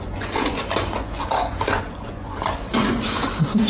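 Tibetan Mastiff eating dry kibble from a stainless steel bowl: irregular sharp crunches and clinks of kibble and muzzle against the metal bowl.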